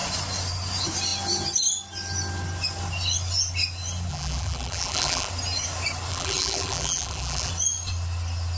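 Rainbow lorikeets and galahs calling in scattered chirps and squawks over a steady low hum.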